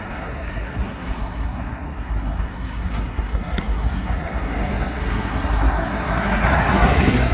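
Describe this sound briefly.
BNSF freight train led by three EMD SD70ACe diesel-electric locomotives, with two-stroke diesel engines, approaching and passing.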